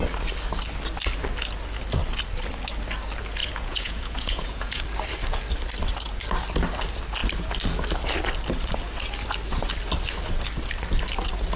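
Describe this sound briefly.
Close-up eating sounds: two people biting into fried brinjal pakoda and chewing, while fingers mix rice on steel plates. A steady string of short clicks and crunches runs through it.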